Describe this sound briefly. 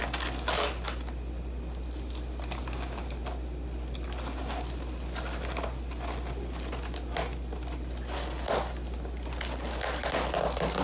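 Clear cellophane wrap being peeled and torn off a cardboard tea box, crinkling in bursts with a few sharp clicks.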